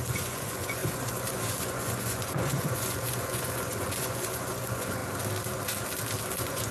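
Broccoli and potato cubes frying in oil in a stainless steel pan: a steady, light crackling sizzle with scattered small pops, and a single knock about two and a half seconds in.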